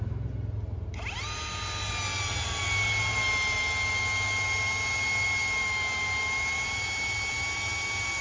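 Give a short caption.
Hukan 533 21V cordless drill driving self-drilling roofing screws into a block.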